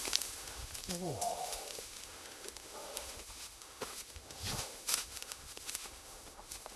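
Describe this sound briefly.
Dry twigs and branches cracking and snapping with rustling leaf litter as a person scrambles on foot and by hand across a steep forest slope, a string of irregular sharp cracks.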